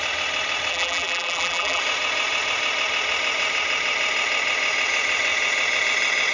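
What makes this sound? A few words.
RC truck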